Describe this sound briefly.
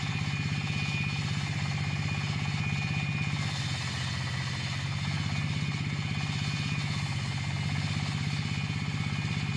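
A 38 HP diesel engine drives a tracked floor saw, running at a steady speed, while its segmented diamond blade grinds through wet concrete. The engine drone is steady, with a high steady whine over it.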